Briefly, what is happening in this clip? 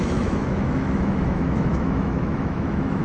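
Steady outdoor background noise.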